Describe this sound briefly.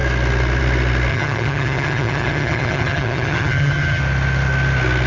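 Heavy diesel engines of a bulldozer and an excavator running steadily under working load. The low engine note shifts a few times as the load changes.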